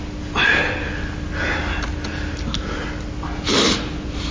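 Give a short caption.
A man breathing hard from exertion during tuck-in sit-ups: about six short, sharp puffs of breath, faint and unevenly spaced.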